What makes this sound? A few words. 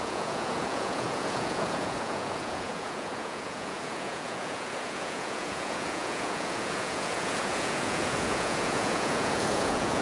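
ocean waves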